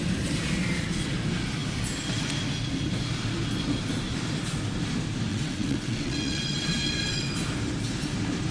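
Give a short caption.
A loaded coal train's hopper cars rolling past steadily on steel wheels.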